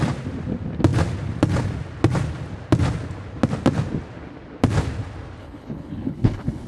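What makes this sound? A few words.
fireworks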